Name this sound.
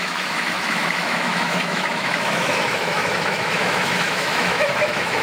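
water pouring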